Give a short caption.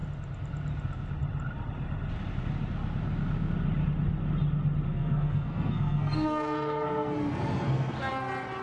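Diesel-electric locomotive hauling a passenger train past: the engine drone grows louder as it approaches.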